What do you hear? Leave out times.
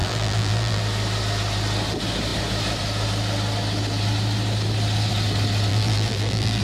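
1941 Chevrolet pickup's engine idling steadily, a constant low hum with no change in speed.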